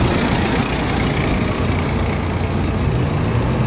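Road traffic: a motor vehicle's engine and tyre noise, steady throughout, with a low engine hum coming in about three seconds in.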